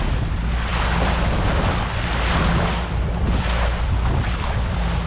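Small open fishing boat under way: its engine runs steadily under heavy wind buffeting on the microphone, with water rushing and splashing along the hull in surges.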